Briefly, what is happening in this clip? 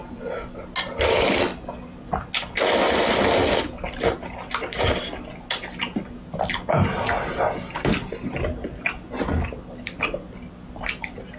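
Thick noodles slurped from a bowl of broth in several bursts, with wet chewing and sharp clicks of chopsticks and dishes in between.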